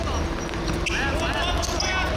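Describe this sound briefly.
Football kicked and passed on an artificial pitch, with sharp knocks of ball strikes.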